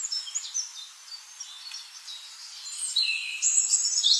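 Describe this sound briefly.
Birds singing faintly: many short, high-pitched chirping and trilling phrases overlap.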